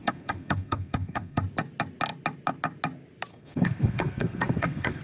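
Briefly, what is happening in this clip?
Claw hammer tapping a glued wooden dowel into an old bolt hole in a wooden gate post, plugging it after the hinge bolts were moved.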